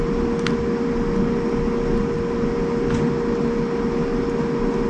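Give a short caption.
A steady hum with a constant tone, from an unseen appliance, runs under a few faint ticks and brief rustles as handfuls of coconut coir substrate are crumbled into a plastic tub.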